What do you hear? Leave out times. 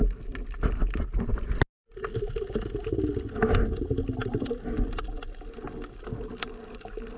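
Muffled underwater sound of a swimming diver, heard through a submerged camera: water rushing and gurgling, with scattered sharp clicks and knocks.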